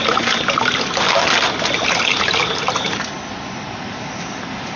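Water pouring from a plastic bottle into a steel pot of water, splashing and trickling. It stops about three seconds in, leaving a quieter steady background.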